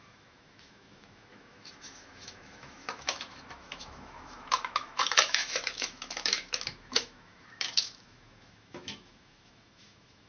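A plastic yogurt cup being handled: crinkly peeling of its lid, then a spoon clicking and scraping against the cup as yogurt is scooped out. The sharp clicks come thickest in the middle and stop with a few last taps.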